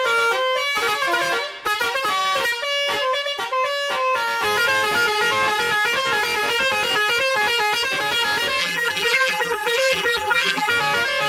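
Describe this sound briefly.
Six-trumpet basuri telolet horn on a car playing a fast tune of short, loud horn notes, the pitch jumping from note to note with hardly a break.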